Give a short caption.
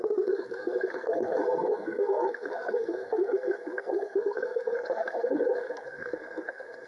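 Muffled water noise picked up by a camera under water while snorkeling.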